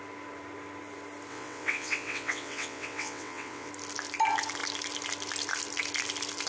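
Hot ghee crackling and sizzling in a stainless-steel pan as semolina (rava) goes in to roast. Scattered pops start about one and a half seconds in and grow denser, with one sharper knock near the middle.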